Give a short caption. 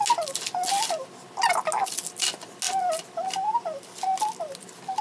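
Rapid clicking and crinkling of plastic-wrapped candies being picked out and pushed across a wooden tabletop.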